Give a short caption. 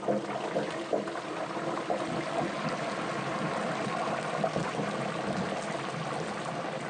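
Hot oil in an electric turkey deep fryer bubbling and sizzling hard as a whole turkey is lowered slowly in, with a constant crackle.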